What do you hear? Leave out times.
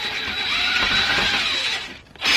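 Cordless drill spinning a SootEater rotary chimney-cleaning rod, whose weed-eater-string whips turn inside a stainless steel chimney pipe.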